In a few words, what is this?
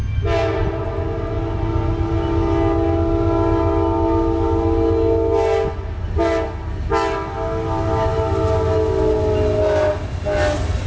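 passenger train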